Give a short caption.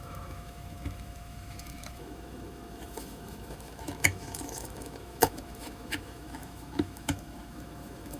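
Close handling noise: scattered sharp clicks and taps as a plastic mold box is prised open with a hobby knife and a two-part silicone rubber mold is worked out of it.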